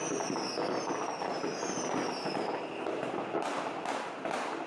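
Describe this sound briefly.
New Year's Eve fireworks: a dense, continuous crackling and banging of firecrackers and rockets.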